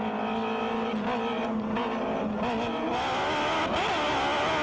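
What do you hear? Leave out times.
Dwarf car's motorcycle-derived engine heard from the onboard camera during a race.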